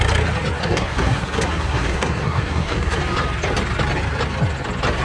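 Forklift engine running as the machine is driven over rough dirt, a steady low rumble with frequent rattles and knocks.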